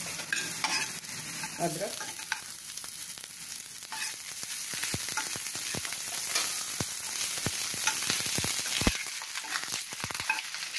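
Chopped garlic and ginger sizzling in hot oil in a nonstick pan, with a steady hiss, while a spoon stirs and scrapes them, making frequent clicks against the pan.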